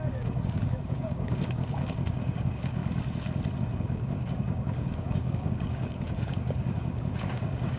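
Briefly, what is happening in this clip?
A boat's motor running steadily, a constant low drone with no change in speed.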